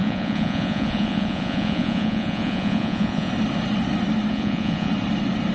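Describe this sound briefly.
Boeing 777-300ER's GE90 turbofan engines running steadily at low power, as while taxiing: a constant low rumble with a rushing hiss above it.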